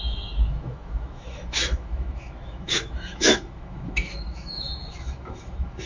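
Handling noise from cleaning the underside of a Jack industrial sewing machine: a cloth wiping the oil pan, with a few sharp clicks and knocks as the small magnet and screw are handled, over a low steady hum.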